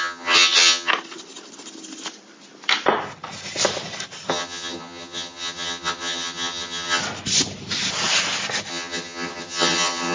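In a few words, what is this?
glue gun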